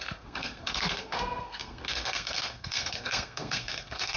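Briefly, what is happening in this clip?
Clear plastic packaging crinkling and rustling, with irregular clicks and taps, as hands handle a spin-mop refill and its wrapping.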